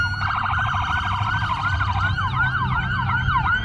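Several police vehicle sirens sounding together in overlapping wails and yelps. About half a second in they switch to a fast warble, and back to quick up-and-down yelps a couple of seconds later, over a low engine rumble.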